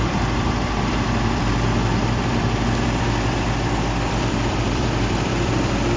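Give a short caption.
White 160 tractor running under load, driving a New Holland FP230 pull-type forage harvester that is chopping standing corn and blowing silage into a Gehl forage wagon: a steady, loud mix of engine hum and cutterhead and blower noise.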